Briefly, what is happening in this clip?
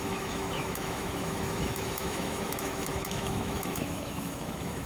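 An electric bike rolling along a paved path.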